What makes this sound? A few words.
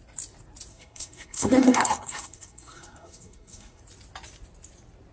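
metal jingling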